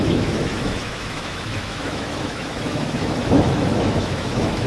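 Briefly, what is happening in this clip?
Steady heavy rain pattering on a window pane.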